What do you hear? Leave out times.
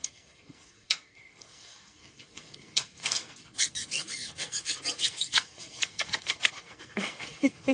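Australian Shepherd puppies squeaking and yipping as they play.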